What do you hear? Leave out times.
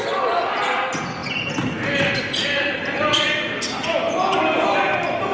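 A basketball bouncing on a hardwood gym floor while players and onlookers call out, all echoing in a large hall.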